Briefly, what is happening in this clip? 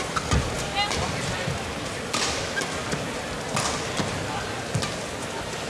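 Badminton rackets striking the shuttlecock in a long doubles rally.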